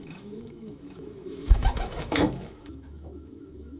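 Racing pigeons cooing in a loft, a low wavering coo, with a thump and a short rustling burst about halfway through.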